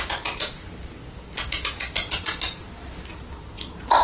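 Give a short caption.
Lip smacking, demonstrated with the mouth: one single smack.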